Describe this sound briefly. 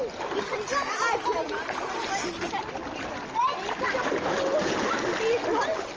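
Water splashing in a swimming pool as people swim and wade, with children's voices calling out and chattering throughout.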